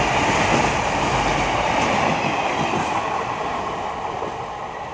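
Container freight train's wagons running past on the track, a steady rolling noise of wheels on rail. It grows gradually quieter over the last couple of seconds as the brake van at the rear passes and the train moves away.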